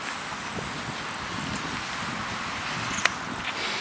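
Steady rush of wind over the microphone of a camera carried on a moving BMX bike, with a single sharp click about three seconds in.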